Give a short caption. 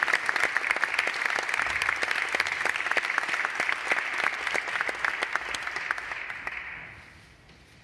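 Audience applauding.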